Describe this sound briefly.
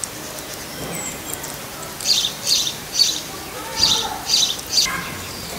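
Small bird chirping.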